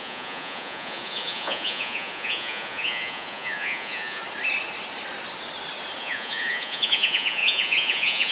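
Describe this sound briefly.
A chorus of forest birds, many calling over one another in short chirps and whistles.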